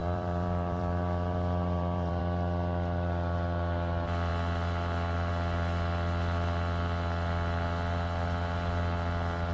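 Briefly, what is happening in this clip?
Small 2 hp Yamaha outboard motor running steadily under way, a constant buzzing hum that holds one pitch throughout.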